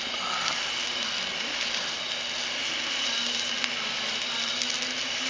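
Steady hiss of a jeweller's gas torch flame heating a flux-coated twisted-wire billet, with a few faint ticks, while the flux melts ahead of soldering.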